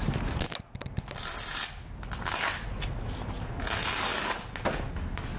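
Rustling in several short bursts as a newly bought back-support corset and its packaging are handled, with a sharp click a little under half a second in.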